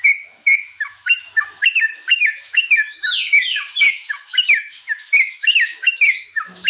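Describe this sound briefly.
Yellow-vented bulbul singing a long run of quick chirping notes.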